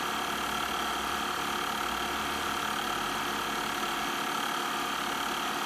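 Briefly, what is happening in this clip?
Small electric air pump running steadily under load, building pressure in a closed line as the gauge needle climbs.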